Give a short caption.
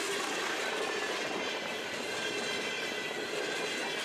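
Freight cars of a long mixed freight train rolling past, steel wheels clicking steadily over the rail joints.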